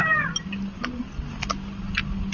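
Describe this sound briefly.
Two short animal calls.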